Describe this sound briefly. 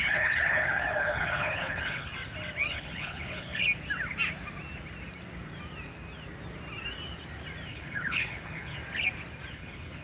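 Distant domestic fowl calling.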